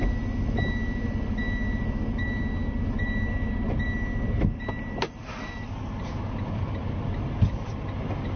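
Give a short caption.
Semi-truck diesel engine idling steadily, heard from inside the cab.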